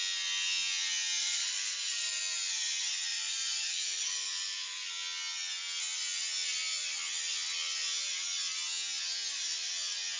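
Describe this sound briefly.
Cordless angle grinder spinning up with a high whine and coasting down, starting and stopping a few times.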